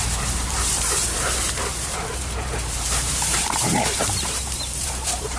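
German Shepherds scuffling in grass as one dog corrects another: rustling and the thud of paws, with a short dog vocalisation about four seconds in.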